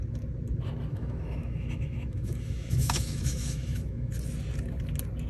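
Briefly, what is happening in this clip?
Black felt-tip marker drawing short strokes on paper, a faint scratchy hiss that comes and goes.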